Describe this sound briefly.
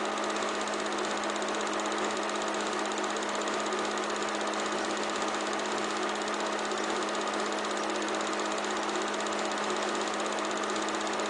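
Home-movie film projector running: a steady motor hum with an even mechanical whir and hiss.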